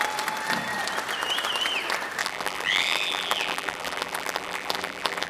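Audience applauding, with a couple of high cheers rising and falling about one and a half and two and a half seconds in.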